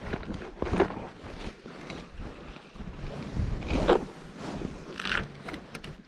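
A spinning rod being cast: a swish about three and a half seconds in, the loudest sound. Then short whirring from the spinning reel as the lure is retrieved, among rustling of clothing close to the microphone.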